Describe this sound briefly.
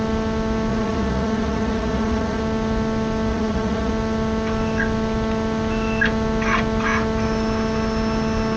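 HP Scanjet G4050 flatbed scanner working through a scan: a faint, steady hum of several fixed tones from its carriage motor.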